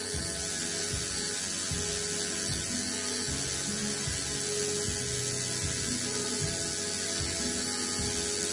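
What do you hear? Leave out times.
Home-rebuilt coil tattoo machine buzzing steadily as it drives a single needle into skin, lining small lettering.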